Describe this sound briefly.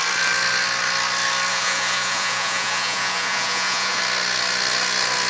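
HILTI 12-volt impact driver hammering steadily as it drives a 6-inch lag screw into a wooden beam.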